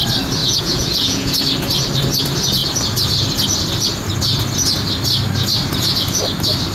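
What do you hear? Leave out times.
Small birds chirping continuously in quick, high notes, over a faint low hum.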